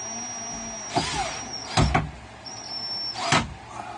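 Cordless drill-driver running in two spells with a steady high whine as it drives screws through a metal strut bracket into a plywood bed platform, broken by a few sharp knocks, the loudest about two seconds in.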